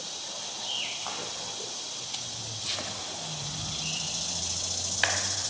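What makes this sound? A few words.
insects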